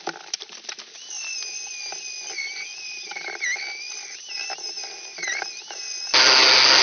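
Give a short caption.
Angle grinder fitted with a wood-shaping disc cutting into a timber beam.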